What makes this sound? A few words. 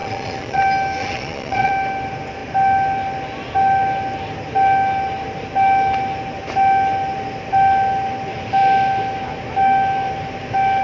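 crossing bell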